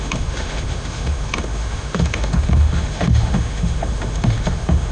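Scattered clicks and knocks of gear being handled and fitted into a mount on a plastic fishing kayak, with a few louder low thumps in the second half, over a steady low rumble.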